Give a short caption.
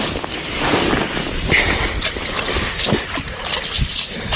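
Wind rushing over the microphone and jacket fabric rustling against a body-worn camera, with scattered light clicks and knocks as an ice-fishing rod and reel are handled.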